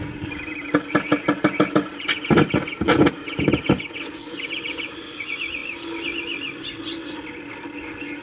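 Magnavox console's phono cartridge stylus being tapped on the record changer's tone arm, the taps heard through the console's speakers as a quick run of clicks and then a few heavier thumps over a steady low hum: a check that the phonograph input is working. Birds chirp faintly.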